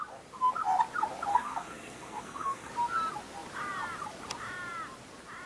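Australian magpie calling: a loose run of short fluting, warbled notes, then three fuller curving calls about a second apart near the end.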